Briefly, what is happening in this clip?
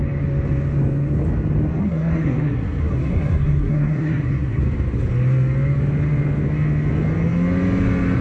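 Two-stroke snowmobile engine running under way through snow, revving up and easing off several times as the throttle changes.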